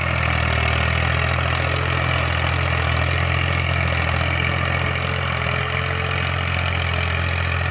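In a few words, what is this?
tractor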